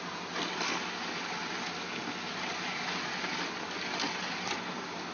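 RCA RS2664's five-disc CD changer mechanism cycling from one disc slot to the next: a steady motor whir with a few sharp clicks, about half a second in and again in the second half. The changer is searching its slots and reading no disc, a fault the owner puts down to a dirty CD player.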